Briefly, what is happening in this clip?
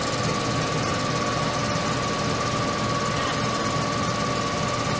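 Metal lathe running steadily.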